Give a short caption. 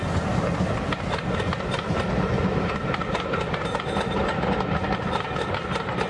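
A GWR steam tank locomotive approaching and passing while hauling a train of coaches.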